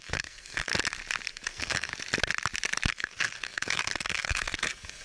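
Waterfall water pouring straight onto a GoPro camera's waterproof housing: a rapid, irregular run of sharp hits over a steady rushing hiss.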